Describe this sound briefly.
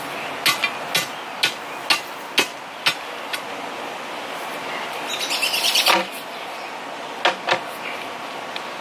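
Steel tamping bar striking gravel in the bottom of a post hole.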